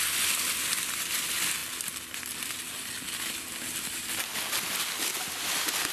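Dry leaf litter crunching and crackling underfoot as people walk through the woods, a dense run of small snaps from leaves and twigs.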